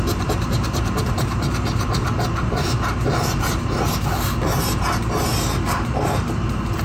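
A round scratcher disc scraping the scratch-off coating from a lottery ticket, in quick, rapid repeated strokes.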